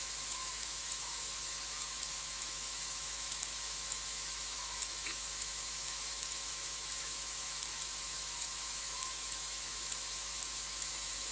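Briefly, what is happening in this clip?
Night-time African bush ambience: a steady hiss with scattered faint clicks.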